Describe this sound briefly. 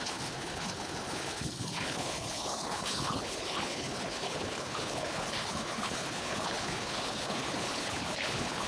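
Muddy rainwater runoff rushing down a roadside ditch.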